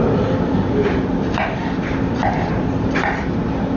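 Kitchen knife chopping red onion on a wooden cutting board: three sharp knocks of the blade hitting the board, a little under a second apart, over a low steady hum.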